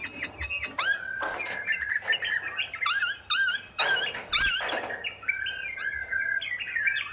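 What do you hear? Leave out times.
Several songbirds singing and calling at once: overlapping chirps, short whistled notes that rise and fall, and rapid trills, one over another throughout.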